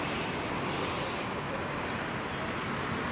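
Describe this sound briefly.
Busy city-street traffic.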